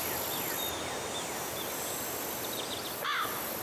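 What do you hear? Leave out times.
Outdoor ambience of insects droning steadily at a high pitch, with a bird calling in two runs of sharp, repeated notes.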